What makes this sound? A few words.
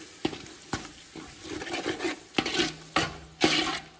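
stirring pot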